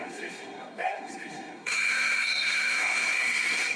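Gym scoreboard buzzer sounding one loud, steady, high tone for about two seconds, starting about two seconds in and cutting off sharply: the end of the wrestling match's time. Before it, two short shouts from the crowd.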